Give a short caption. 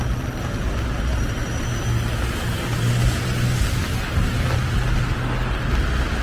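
City street traffic on wet roads.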